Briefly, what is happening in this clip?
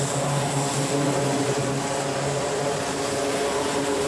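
Aircraft engines running steadily on a carrier flight deck: an even, pitched drone with a thin high whine above it.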